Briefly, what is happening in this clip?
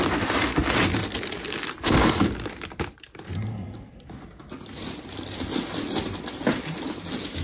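Packaging being crumpled and torn by hand, in long rustling stretches broken by short pauses, with a few sharp cracks.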